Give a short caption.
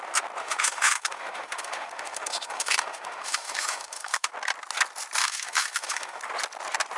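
Irregular clatter, knocks and rustling of gear and a deer carcass being loaded into a pickup truck bed, over a steady background hiss.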